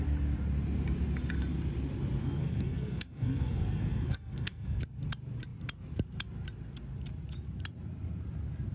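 Zippo lighter being snapped open and shut over and over: a run of about a dozen sharp metallic clicks, some with a brief ringing, starting about two and a half seconds in and stopping near the end. A low steady rumble sits underneath.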